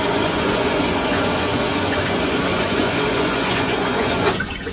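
Hot water running steadily from a tap fed by a gas instantaneous water heater; the rush of water drops away sharply about four and a half seconds in.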